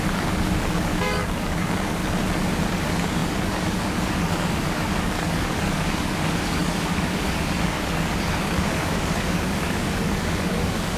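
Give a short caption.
Heavy rain pouring down and splashing on wet city pavement, a loud steady hiss.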